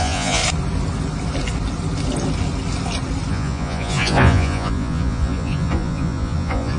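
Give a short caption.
Water poured in a thin stream into a pot of rice, a steady running-water sound.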